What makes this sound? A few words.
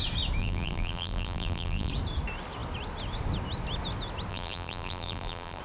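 bird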